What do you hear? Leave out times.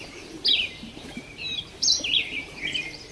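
Small birds chirping in a chorus.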